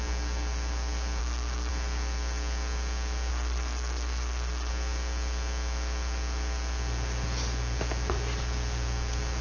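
Steady electrical mains hum from the church's sound system, with the hum getting a little fuller about seven seconds in. A single sharp click comes near the end, followed by a few fainter clicks.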